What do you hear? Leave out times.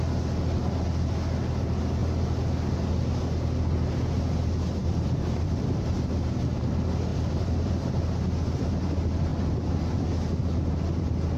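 Water rushing past a moving ferry's hull.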